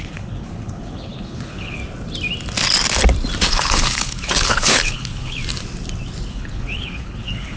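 Small birds chirping faintly and intermittently, with several bursts of rustling and crunching about two and a half to five seconds in as dirt and debris are handled or stepped on.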